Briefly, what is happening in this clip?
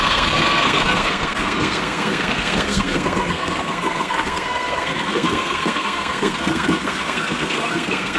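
Straight-axle Traxxas TRX-4 '79 Bronco RC crawler driving along a trail: its electric motor and gears whine, the pitch rising and falling with the throttle, with scattered small crunches from the trail.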